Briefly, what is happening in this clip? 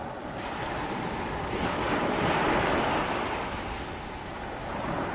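Black Sea surf breaking and washing up a sandy shore.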